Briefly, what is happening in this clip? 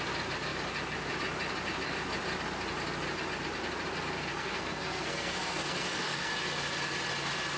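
Peterson Automated Swingblade Mill running, its engine working steadily while the 10-inch circular swingblade cuts through a log.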